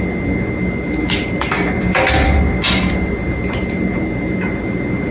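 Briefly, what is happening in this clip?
A few light clicks and crinkles of a paper craft cutout being handled.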